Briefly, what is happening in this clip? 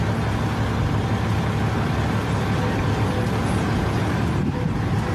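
Large diesel tipper dump truck running steadily while its raised bed is lowered.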